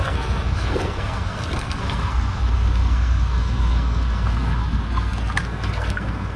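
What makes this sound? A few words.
wind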